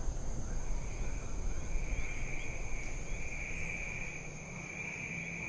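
Rainforest insects calling in two steady, unbroken high-pitched tones, a higher one throughout and a lower one joining about half a second in. A low rumbling noise lies under them and fades away about three and a half seconds in.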